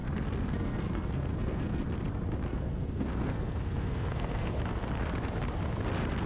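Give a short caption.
Small high-wing light aircraft's piston engine and propeller running steadily in cruise, loud and unbroken, mixed with heavy wind buffeting on a microphone mounted outside under the wing.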